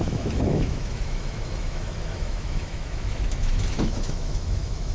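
Bus running on the road: a steady low engine rumble with road noise, and a single knock about three and a half seconds in.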